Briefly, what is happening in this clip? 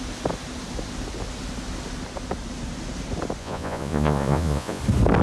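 Wind buffeting the microphone on a ship's open deck, over the rush of the ship's wake breaking alongside the hull.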